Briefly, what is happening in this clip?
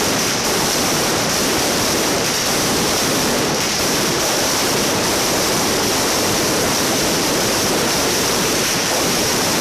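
Ground firecrackers of a hand-lit mascletà going off in a continuous barrage. So many explode at once that the bangs run together into one steady, unbroken noise.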